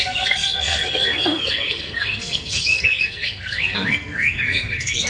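Many caged songbirds, green leafbirds (cucak hijau) among them, singing at once in a dense chorus of overlapping chirps, trills and whistles, with one long steady whistle held from about half a second in.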